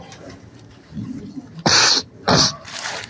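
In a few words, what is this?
dog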